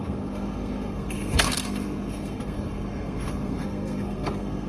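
A single sharp clunk about one and a half seconds in, from a kick-start stroke on a 2006 Yamaha YZ450F four-stroke engine that turns over without firing. A steady low hum runs underneath, and a few faint ticks follow.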